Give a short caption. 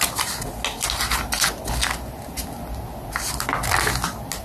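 A sheet of origami paper being folded and creased by hand, giving a long run of short crisp crinkles and rustles.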